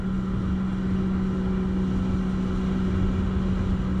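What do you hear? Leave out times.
Jetski (personal watercraft) engine running at a steady, unchanging pitch, with a rough low rush underneath.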